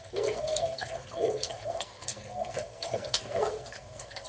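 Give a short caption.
Several five-week-old Catahoula Bulldog puppies eating from a pan of soft food mixed with milk: faint, irregular wet lapping and smacking.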